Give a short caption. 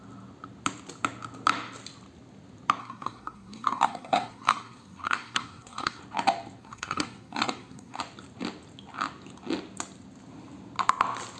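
A person biting and chewing dry lumps of white chalk.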